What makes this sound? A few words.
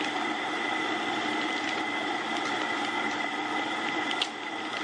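coffee grinder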